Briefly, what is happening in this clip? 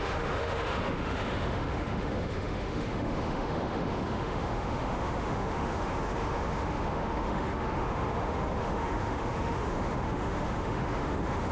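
Steady rush of wind buffeting the camera microphone at downhill skateboard speed, with the rolling roar of skateboard wheels on asphalt underneath.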